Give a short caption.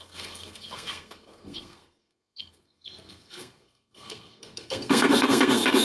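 Trowel work on hollow clay bricks and mortar: short bursts of rapid taps and scrapes as mortar is spread and bricks are set, with quiet gaps between.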